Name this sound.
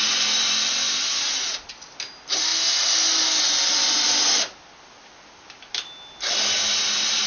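cordless drill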